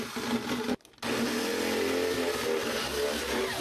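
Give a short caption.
Electric drill with a step bit boring holes through the thin steel wall of a paint can, the motor running under load.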